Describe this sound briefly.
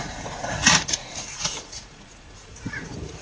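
Handling noise as something is pulled out to get pet food.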